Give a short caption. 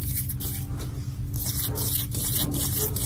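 ASMR hand sounds close to the microphone: palms and fingers rubbing and flexing, giving a string of quick, crisp crinkling clicks, over a low steady hum.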